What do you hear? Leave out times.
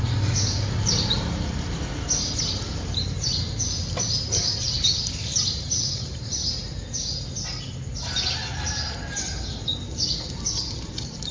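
Small birds chirping over and over in short, high notes, over a steady low rumble of background noise.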